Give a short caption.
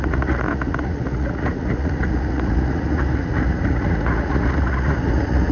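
Road vehicles passing.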